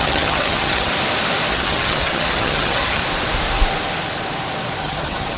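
Falcon 9 first stage's nine Merlin 1D engines at liftoff: a steady, dense rushing roar of rocket exhaust, easing slightly about four and a half seconds in.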